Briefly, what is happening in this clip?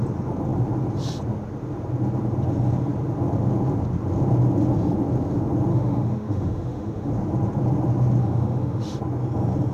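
Car interior road and engine noise picked up by a dashcam's built-in microphone while driving at steady speed: a steady low rumble.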